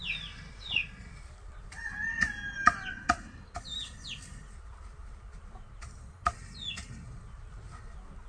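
Chickens calling: short falling peeps now and then, and a held, crow-like call about one and a half seconds in. Scattered sharp knocks of a knife chopping through leaves onto a hard surface.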